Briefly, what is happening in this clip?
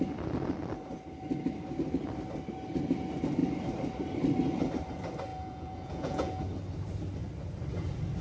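Passenger train running over a level crossing.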